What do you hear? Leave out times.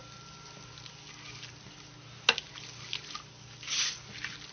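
A spoon scraping concentrated beef stock into a slow-cooker crock and stirring it through sliced onions.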